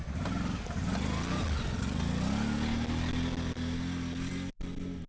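ATV engine revving up, its pitch climbing for about a second, then running steadily as the quad pulls away, with two brief dropouts in the sound near the end.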